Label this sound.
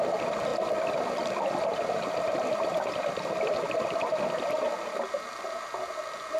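bubbles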